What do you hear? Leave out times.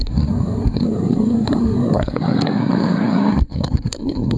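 Muffled underwater rumble of water moving around a submerged waterproof camera, uneven and deep.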